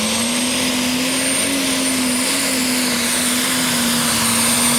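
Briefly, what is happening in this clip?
Turbocharged diesel super/pro stock pulling tractor under full throttle on a pull: the engine note climbs as it loads up against the sled, with a high turbo whistle that rises steeply and holds.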